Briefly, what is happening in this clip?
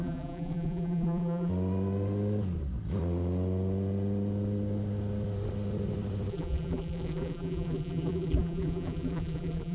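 Suzuki GSX-R1000 K8's inline-four engine running under way, its note rising and falling with the throttle.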